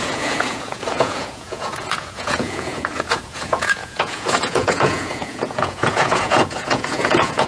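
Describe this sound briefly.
Plastic dashboard trim panels on a pickup truck being handled and pressed back into place by hand.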